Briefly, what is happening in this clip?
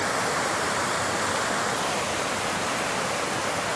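Small waterfall rushing over river rocks: a steady, unbroken rush of water.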